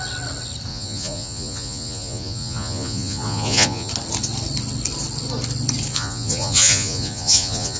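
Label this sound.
rooster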